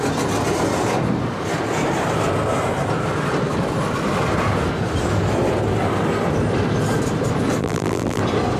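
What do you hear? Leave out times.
Double-stack intermodal container well cars rolling past: a steady rumble of steel wheels on rail with a continuous clickety-clack.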